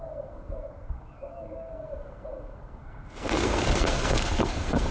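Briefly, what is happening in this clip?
A bird calls softly in four short phrases of low hooting notes.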